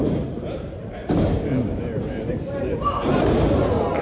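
A wrestler's body slamming onto the wrestling ring, the ring mat and boards booming loudest about three and a half seconds in after lighter thuds earlier, over crowd voices.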